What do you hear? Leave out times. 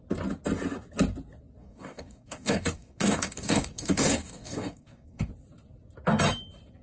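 Thin wood wall paneling being pried and broken off by hand.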